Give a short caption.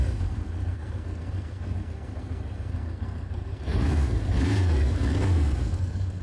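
Suzuki GSX750S3 Katana's air-cooled inline-four engine idling.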